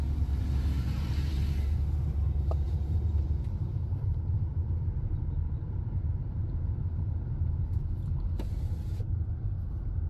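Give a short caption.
Steady low rumble of a car driving through city streets, engine and tyre noise.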